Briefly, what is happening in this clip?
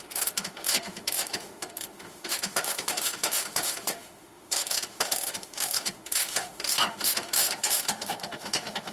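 A 15 mm ratchet clicking in quick runs as it backs out the lower mounting bolt of a rear shock absorber.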